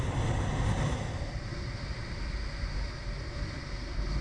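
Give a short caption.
Wind rushing over the microphone of a skier's head-mounted camera, with skis running on packed snow.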